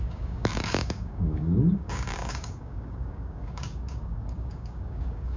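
Hand tools and metal engine parts being handled during a timing belt install: scattered sharp clicks and two short rasping noises, with a brief rising tone between them.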